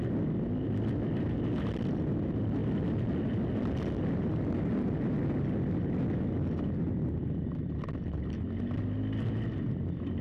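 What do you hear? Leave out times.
A motor vehicle's engine running while riding along a road, with continuous road noise. The engine pitch rises and falls several times as it speeds up and eases off.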